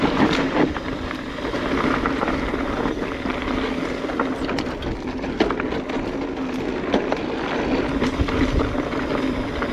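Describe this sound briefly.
A 2021 Specialized Stumpjumper EVO Comp 29 mountain bike rolling steadily down a dirt trail: tyre and wind noise with a constant hum, and knocks as the bike rattles over bumps.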